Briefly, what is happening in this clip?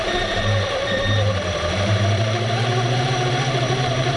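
Underwater noise of scuba divers' regulators and rising exhaust bubbles, heard through the camera's waterproof housing.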